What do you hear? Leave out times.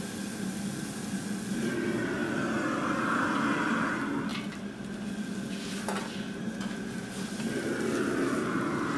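Commercial gas wok stove running with a steady hum while water boils in the wok and a bamboo wok brush swishes through it in two swells.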